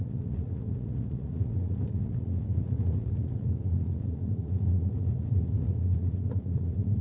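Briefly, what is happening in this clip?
Steady low rumble of a vehicle travelling along a road, heard from on board, with a few faint knocks.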